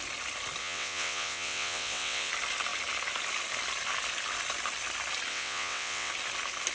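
Whitefish steaks frying in hot oil in a pot: a steady, dense sizzle full of fine crackles.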